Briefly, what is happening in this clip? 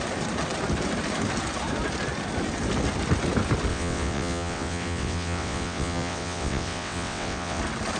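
Steady rain-like hiss of the pole-and-line boat's water sprayers spraying onto the sea surface, where they mimic baitfish to keep the tuna school feeding, mixed with splashing.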